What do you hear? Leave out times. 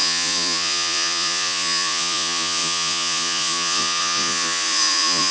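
Angle grinder with a sanding disc running against a spinning wooden vase blank on a lathe, its motor whine dipping and rising in pitch as the disc is pressed on and eased off.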